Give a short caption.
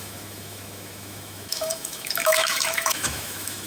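A spatula stirring water in a stainless steel saucepan: soft sloshing and dripping.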